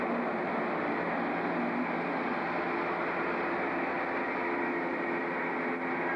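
Diesel-hauled passenger train moving past a station platform: a steady engine note over the continuous running noise of the coaches.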